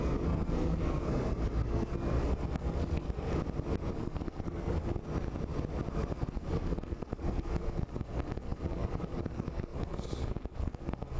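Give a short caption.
Cabin noise inside a 2005 Gillig Phantom transit bus on the move: steady rumble of its Cummins ISM diesel engine with road noise, with the air conditioning running.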